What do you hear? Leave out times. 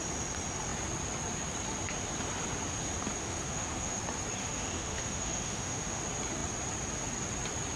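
Tropical forest ambience.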